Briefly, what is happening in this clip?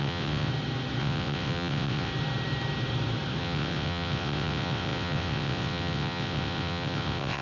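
A steady mechanical hum and hiss, like a fan or motor running.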